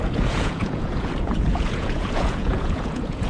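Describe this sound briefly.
Wind buffeting the microphone over open ocean swells, with water slapping and splashing against a kayak's hull a few times.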